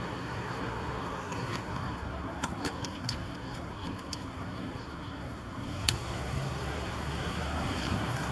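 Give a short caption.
Light metallic clinks and rattles as hand tools and small metal parts in a plastic bag are handled.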